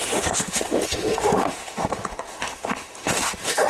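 Trading-card box and pack wrappers being handled and opened by hand: an irregular run of knocks, taps and crinkling.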